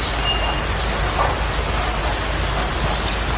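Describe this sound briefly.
Birds singing over a steady rush of flowing water.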